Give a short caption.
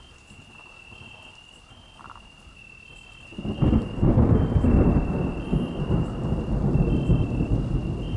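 Night rainstorm.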